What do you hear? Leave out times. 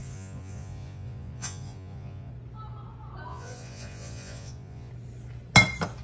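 Water poured from a small stainless steel bowl into a bowl of flour and butter as dumpling dough is mixed by hand.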